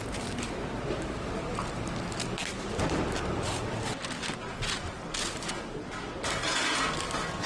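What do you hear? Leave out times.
Plastic bag and wrapping paper crinkling and rustling in irregular handfuls as a takeaway packet is wrapped and folded by hand. A few sharper, louder crackles stand out.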